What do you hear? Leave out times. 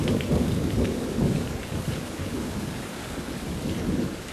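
Steady rain drumming on a corrugated metal roof, with rolling thunder underneath.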